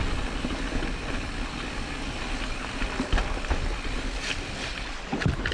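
Mountain bike (a Specialized Status 140) rolling along a dirt trail, a steady rumble of tyre noise and wind on the camera. A few sharp knocks of the bike rattling over bumps come near the end.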